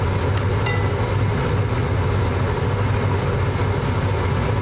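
A steady, loud low hum with a rushing noise over it, unchanging throughout, with a faint light click about a second in.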